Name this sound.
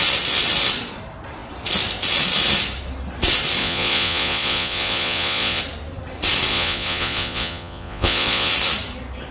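welder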